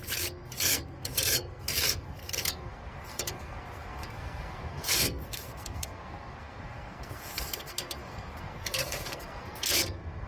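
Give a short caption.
Metal evaporator fan blade being handled, adjusted and set against a metal truck toolbox lid.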